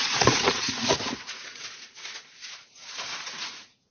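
Wrapping paper rustling and crinkling as it is handled, loudest in the first second or so and then fading to faint rustles. Near the end the sound cuts out to dead silence.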